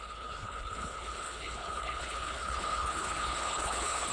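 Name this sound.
train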